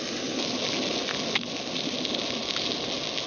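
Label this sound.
frying fish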